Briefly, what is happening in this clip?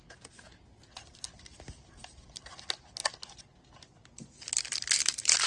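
A few faint taps and rustles of cards being handled.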